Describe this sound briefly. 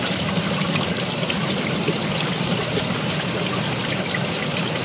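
Running water trickling steadily, a faint even hiss with no change or separate events.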